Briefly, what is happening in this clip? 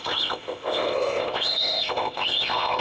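Stepper motors of a DIY GRBL/Arduino CNC router jogging the spindle carriage across the bed in three short moves. Each move is a whine that rises in pitch as the motors speed up and falls as they slow to a stop.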